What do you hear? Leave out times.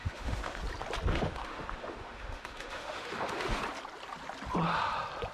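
A hooked trout thrashing and splashing in shallow stream water as it is played and scooped into a landing net, with running water and rustling throughout.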